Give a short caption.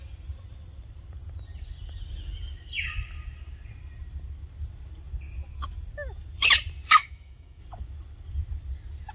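Outdoor ambience: a low rumble and a faint steady high hum, broken by a few sharp, brief calls.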